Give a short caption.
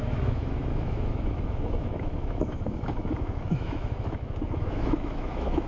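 KTM 390 Adventure's single-cylinder engine running at low speed as the motorcycle rides over a loose gravel and dirt track, with scattered clicks and knocks from stones and the rough surface.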